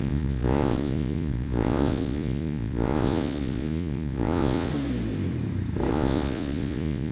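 Honda CBR250R's 250cc single-cylinder engine revved in quick throttle blips through a Kawasaki Ninja 250 slip-on silencer, about five times, each rev climbing fast and dropping back. The revs pick up straight away, with no hesitation.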